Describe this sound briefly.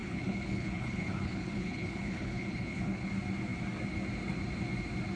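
Steady cabin hum with a constant high whine inside a parked Boeing 757-300 at the gate before pushback, from its ventilation and air-conditioning running with the engines not yet started. A few sharp clicks come through.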